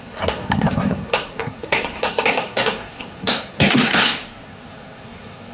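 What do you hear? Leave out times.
A pen being batted about a wooden desk by a cat's paw: a quick run of light clicks and taps.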